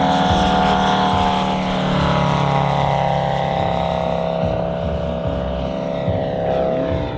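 Valach VM-250 five-cylinder radial engine and propeller of a half-scale RC Bücker Jungmeister biplane running at power in flight. Its pitch drops through the middle and rises again near the end.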